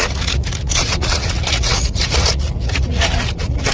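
Hands peeling a pomelo, tearing and scraping the thick spongy white pith away from the fruit in a run of short, irregular rips and scrapes, over a steady low rumble.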